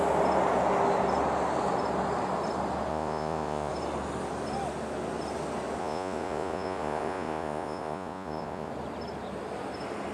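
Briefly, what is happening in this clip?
Steady wind rushing over the phone's microphone, with a low steady hum underneath.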